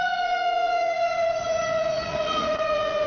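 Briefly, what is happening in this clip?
Fire ladder truck's siren sounding one long, loud tone that falls slowly and steadily in pitch.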